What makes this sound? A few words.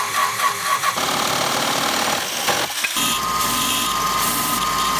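jigsaw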